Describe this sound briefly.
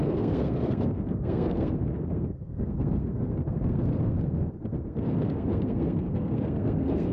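Wind buffeting the camera microphone, a loud gusting rumble with brief lulls.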